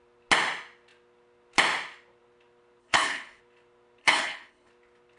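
Crosman SNR357 CO2-powered air pistol revolver firing five shots, a little over a second apart, each a sharp crack with a short fading tail.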